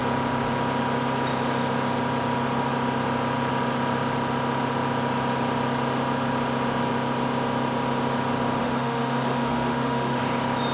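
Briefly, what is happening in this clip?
Steady mechanical engine drone with a constant, unchanging hum and no revving, as heavy machinery idles on the flight line.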